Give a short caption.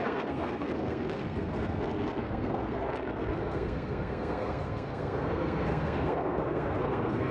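Dassault Rafale's twin Snecma M88 turbofan engines.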